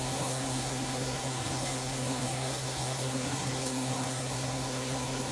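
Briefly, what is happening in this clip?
Steady hum of a stove's exhaust fan, with the faint sizzle of fish fillets frying in butter in a pan.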